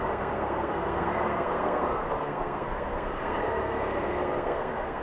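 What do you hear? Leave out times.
Onboard sound of an indoor kart's motor under way, its pitch rising and falling several times as the kart speeds up along the straights and slows for the corners.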